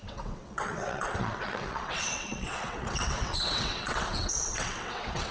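Table tennis ball clicking back and forth off the rackets and table in a fast rally, a sharp tap every half second or so, with a few short high squeaks in between.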